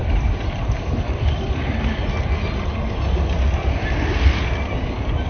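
Wind buffeting the microphone during a bicycle ride: a steady, flickering low rumble with a faint hiss above it.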